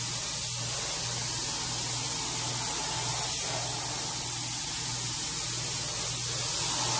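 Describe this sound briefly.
Harbor Freight Spectrum HVLP spray gun spraying paint, a steady hiss of air at low pressure (about 16 to 20 psi) for a light mist coat.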